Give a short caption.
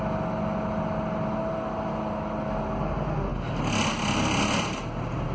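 Inside the rear of a Scania K320UA articulated bus on the move: its Scania DC09 five-cylinder diesel runs under a whine from the hub-reduction rear axle, with interior rattles.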